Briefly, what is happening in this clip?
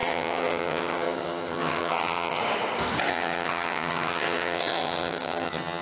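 A squash rally on a wooden court: the ball cracks off the racquets and walls again and again, and shoes squeak briefly on the floor, all echoing in the hall. Voices talk underneath.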